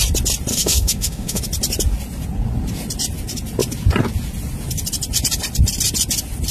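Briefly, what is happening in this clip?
Marker nib rubbing and scratching across paper in repeated colouring strokes, with a few sharp taps scattered through.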